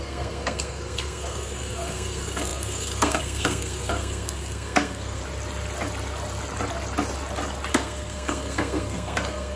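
Potato curry sizzling and bubbling in a kadai: a steady frying hiss with scattered clicks of stirring against the pan.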